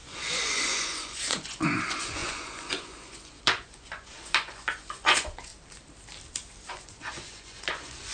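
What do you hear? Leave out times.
Paper stickers being peeled from their backing sheet and handled.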